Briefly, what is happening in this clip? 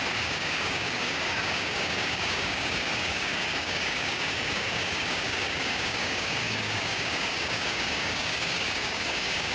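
Heavy rain pouring down steadily onto the ground and standing water, an even, unbroken hiss.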